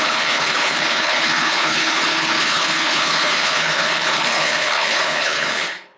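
Cordless impact driver hammering steadily as it drives a 4-inch lag screw into lumber through a 3/4-inch socket. It stops abruptly about six seconds in.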